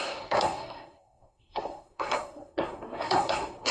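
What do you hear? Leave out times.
Metal parts clanking and rattling as a belt idler pulley and its tension spring are worked into place against the appliance's sheet-metal frame. An irregular run of knocks and scrapes.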